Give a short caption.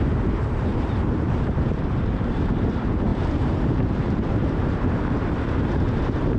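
Steady low rumble of a car driving along a city street, road and tyre noise with a constant wash of traffic.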